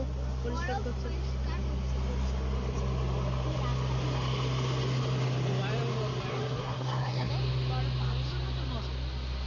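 Steady low engine and road rumble inside a moving vehicle's cabin, with faint voices over it; the rumble cuts off suddenly near the end.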